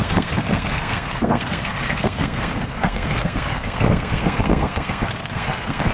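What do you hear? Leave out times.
Wind buffeting the microphone, a steady rough rumble with no clear tone.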